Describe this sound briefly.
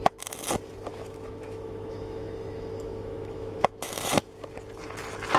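Stick (arc) welding on a steel block.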